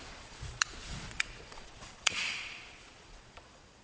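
A long-nosed gas lighter clicked a few times, the last sharp click about two seconds in followed by a brief hiss as it lights to light a candle. Soft footsteps just before.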